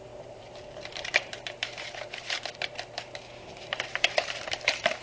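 A pepper sauce-mix packet crinkling as it is handled and shaken out over a stainless steel saucepan, a run of small irregular crackles that grows busier near the end.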